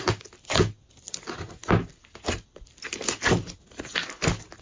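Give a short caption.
Hands squishing, pressing and pulling slime: sticky crackling and popping clicks.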